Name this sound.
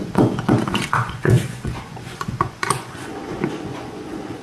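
screwdriver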